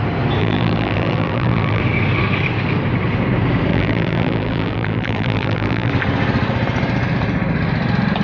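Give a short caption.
Steady rumble of road traffic.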